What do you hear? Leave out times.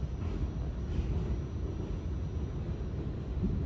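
New York City subway train rolling slowly past at close range: a steady low rumble of wheels on rail and running gear, with a faint thin squeal now and then.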